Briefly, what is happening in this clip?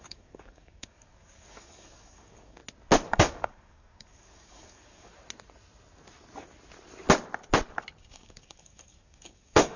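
Korsar-2 firecrackers exploding one after another: about ten powerful, sharp bangs at irregular intervals, several coming in quick pairs or clusters, each trailing off briefly.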